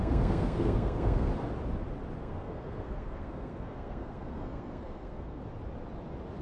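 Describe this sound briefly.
Wind rushing over the microphone and sea water churning in the narrow gap between two ships' hulls.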